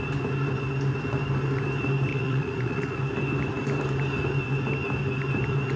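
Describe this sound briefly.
Electric stand mixer running steadily, its motor giving a constant high whine over a low hum while it kneads bread dough.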